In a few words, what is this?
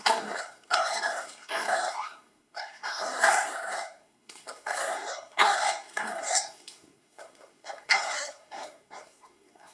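dog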